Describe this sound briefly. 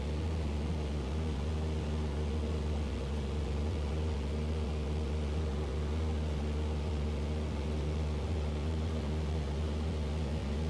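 Single-engine light aircraft's engine and propeller droning steadily in cruise, heard from inside the cabin, with a strong low hum under the drone.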